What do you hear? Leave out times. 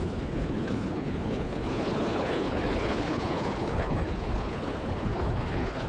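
Ocean surf breaking and washing up the beach, with wind buffeting the microphone in a steady low rumble.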